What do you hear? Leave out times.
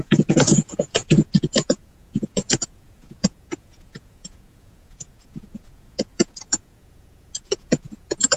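Light taps and clicks from fingers on the phone that is recording.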